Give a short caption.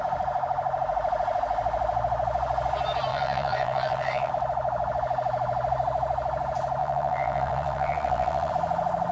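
Fire engine's siren sounding continuously as one steady, loud tone, heard from inside the truck's cab, with the truck's engine rumbling low underneath.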